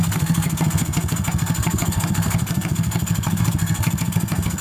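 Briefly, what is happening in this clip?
Villiers WX11 stationary engine running steadily on its own, a fast even beat throughout. It has been running again since a rebuild with new main bearings and small end, and its big end bearing still needs renewing.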